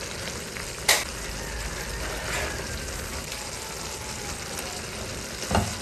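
Tofu and pechay sizzling and simmering in sauce in a frying pan while a plastic spatula stirs them. A sharp tap about half a second in, then three quick knocks of the spatula against the pan near the end.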